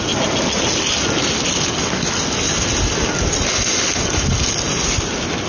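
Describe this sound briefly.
Dry wheat stalks rustling and swishing as the crop is handled during the harvest, in irregular strokes.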